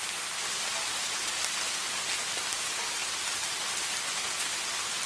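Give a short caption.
Steady rain falling, an even hiss.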